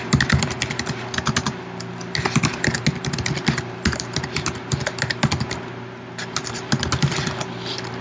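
Typing on a computer keyboard: quick runs of keystrokes in three bursts with short pauses between, over a faint steady hum.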